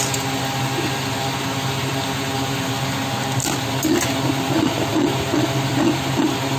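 Crisp fried peanut nippattu crackers snapping and crunching as they are broken by hand: a couple of sharp cracks at first, a loud snap about three and a half seconds in, then a run of smaller crunches. The sharp cracking shows the crackers are fried crisp. A steady low hum runs underneath.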